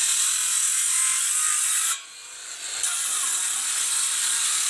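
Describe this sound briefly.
Cordless circular saw cutting into a timber beam.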